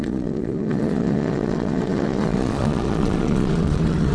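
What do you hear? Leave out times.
Countertop blender motor running at speed, liquefying jalapeños and honey in water.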